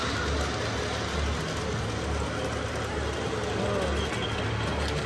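A vehicle running with a steady low rumble that pulses about once a second, with people's voices in the background.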